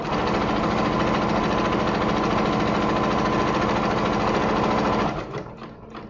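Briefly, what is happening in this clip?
Electric domestic sewing machine stitching steadily at speed through fabric.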